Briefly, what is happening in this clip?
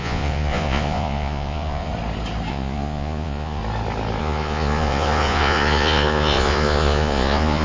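Steady low drone of a moving vehicle's engine and road noise.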